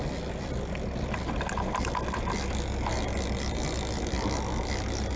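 Steady low rumble of the boat, with a short run of sharp clicks about one and a half seconds in and one more a second later from the big-game fishing reel as the angler cranks in a hooked fish.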